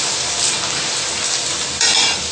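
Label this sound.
deep frying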